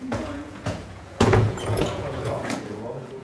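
A door being pushed open, with a dull thud about a second in, among a few light footsteps on indoor stairs.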